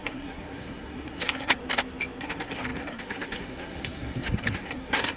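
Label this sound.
air filter cover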